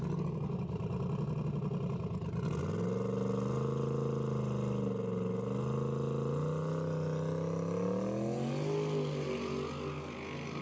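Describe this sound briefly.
Turbocharged LS V8 pickup engines at full throttle on a drag strip, the pitch climbing and falling back repeatedly as the trucks rev and shift.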